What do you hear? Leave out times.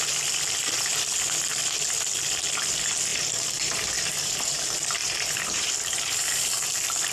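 Breadcrumb-coated chicken sticks deep-frying in hot oil in a steel wok: a steady sizzling hiss with fine crackles.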